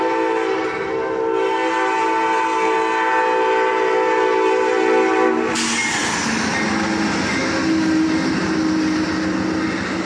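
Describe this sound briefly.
Amtrak passenger train's locomotive horn sounding for a grade crossing: a long blast fading out, a short one.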